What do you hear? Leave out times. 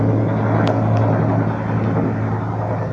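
Bell UH-1 helicopter flying high overhead, heard from the ground as a steady low drone.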